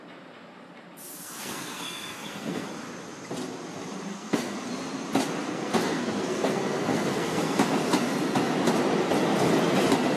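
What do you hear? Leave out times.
R62A New York City subway train departing a station.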